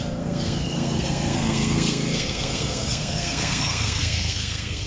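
Motorcycle engines as bikes ride past at low speed: one engine note grows louder, peaks about two seconds in and fades. A deeper engine note from another bike follows near the end.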